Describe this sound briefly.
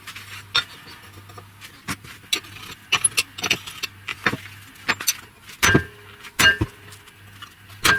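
Sharp clinks and knocks of a steel plate and tools being handled on a wooden workbench.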